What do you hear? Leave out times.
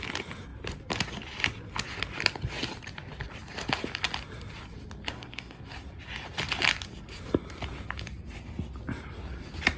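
Crunching and chewing of dry cornstarch (Chestnut Hill brand) close to the microphone.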